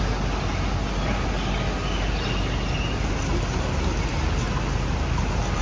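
Street ambience: steady hum of city road traffic.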